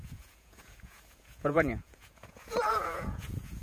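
Men's wordless shouts in a staged fist fight: a short, wavering yell about two seconds in, then a longer, louder cry about a second later, over a low rumble on the microphone.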